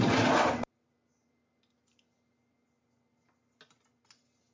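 A loud stretch with a voice in it cuts off abruptly under a second in. After that there is near silence, with only a faint steady hum and a few faint clicks near the end.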